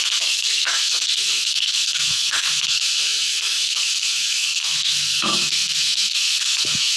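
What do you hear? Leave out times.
Chopped garlic and ginger sizzling in hot oil in a kadai while being stirred with a spatula, with a couple of knocks against the pan.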